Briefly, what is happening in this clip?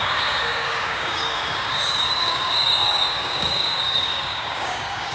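Echoing background din of a large hall full of volleyball courts during a rally.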